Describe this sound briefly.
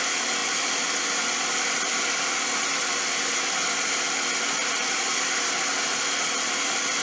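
Sunbeam stand mixer's electric motor running steadily, its beaters whisking eggs and sugar for a sponge cake batter in a glass bowl.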